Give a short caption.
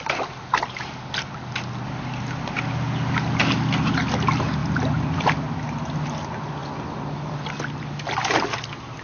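Pool water splashing and sloshing in repeated short, irregular splashes.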